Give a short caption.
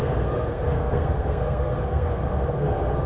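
ČSD class EM 29.0 rack-railway electric multiple unit running along the line, heard from the driver's cab: a steady low rumble of the running gear with a constant whine of several steady tones over it.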